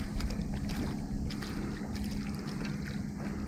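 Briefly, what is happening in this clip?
Small boat's engine idling with a steady low hum, with light ticks and knocks of fishing gear being handled.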